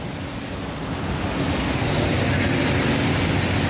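A vehicle passing on a rain-soaked road, its tyre hiss on the wet surface growing steadily louder as it approaches.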